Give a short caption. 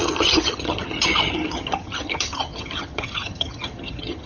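A person biting grilled shrimp off a skewer and chewing it, with a steady run of wet mouth clicks and smacks and a few sharper bites.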